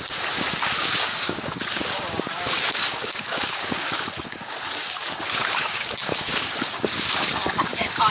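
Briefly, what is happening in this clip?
Water splashing and sloshing as several people wade through shallow lake water, with wind rumbling on the microphone.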